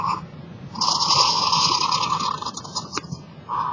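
Felt-tip marker drawing lines on paper, its tip scratching in strokes: a brief one at the start, a longer one of about two seconds from about a second in, and another starting near the end.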